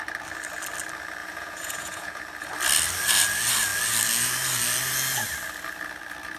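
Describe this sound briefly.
Foot-pedal flex-shaft rotary tool with a small ball burr running, grinding the hard rubber bite plate of a metal saxophone mouthpiece.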